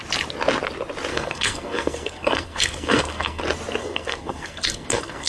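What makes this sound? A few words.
chewing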